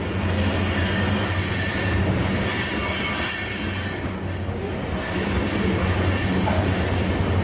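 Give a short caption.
Heavy coal train's open-top coal cars rolling past close by: a loud, steady rumble of steel wheels on rail with a high wheel squeal that comes and goes.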